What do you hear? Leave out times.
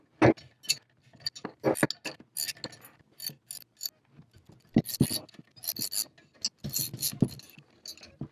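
Metal clicks and clanks of a jaw-type gear puller being set on a pulley and its forcing screw worked to draw the pulley off an old electric motor's shaft.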